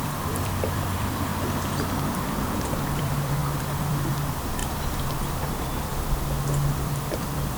Asker, Norway, on a shore